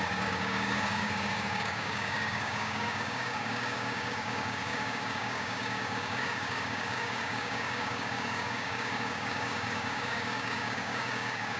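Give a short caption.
A few faint clicks.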